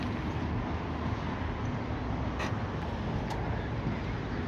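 Steady low rumble of road traffic, with a couple of faint clicks partway through.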